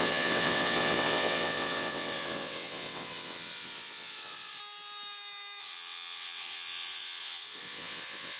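Dremel rotary tool with a cutoff wheel cutting a sheet-metal panel: a high-pitched motor whine over gritty grinding. The grinding eases about halfway through, leaving the whine on its own and a little lower, then comes back about seven and a half seconds in as the wheel bites into the metal again.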